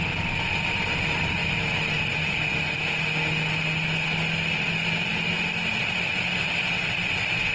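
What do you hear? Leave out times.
Wind rushing over a roof-mounted camera at track speed, with the Honda Civic 1.5's engine droning underneath, its pitch shifting up and down with the throttle.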